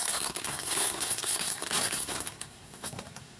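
Crinkly packaging being handled and crumpled by hand as an item is unwrapped, a dense run of small crackles that dies away about two and a half seconds in.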